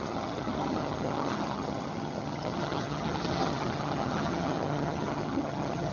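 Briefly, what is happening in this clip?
Sea waves washing against a flat rocky shore.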